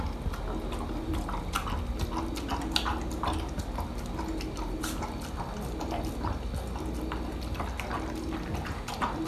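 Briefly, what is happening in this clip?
A dog eating raw ground meat from a stainless steel bowl: faint wet smacking and lapping with many small clicks. A low steady hum runs underneath.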